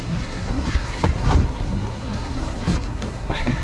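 Steady low rumble of a small boat out on the water, with wind buffeting the microphone and a dull knock about one and a half seconds in.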